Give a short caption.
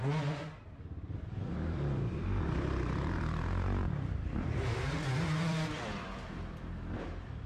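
Dirt bike engines revving up and down as riders ride through, the engine pitch rising and falling over and over, inside a metal-sided barn.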